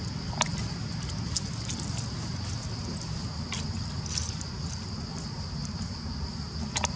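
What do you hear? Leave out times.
Insects trilling steadily at one high pitch over a low rumble, with about half a dozen short, sharp clicks scattered through.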